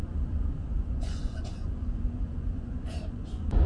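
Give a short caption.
Cabin running noise of a Tohoku Shinkansen train: a steady low rumble with a couple of short hissing clicks.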